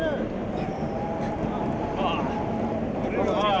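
Steady low drone of a boat's engine running while the crew fish, with voices talking over it and wind and water noise on the microphone.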